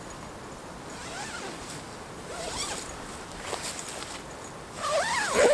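A zip being pulled in short strokes, loudest near the end, over a quiet background hiss.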